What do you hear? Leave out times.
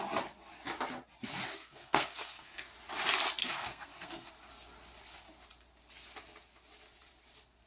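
Irregular packaging handling noise: packing tape slit with a small knife, cardboard flaps opened, and bubble wrap crinkling as it is pulled off a 3D printer's print sheet, with scattered light knocks and clatter.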